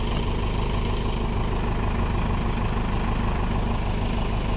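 A machine running steadily at an even pitch, heard with the hiss of water sprayed from a hose onto a car.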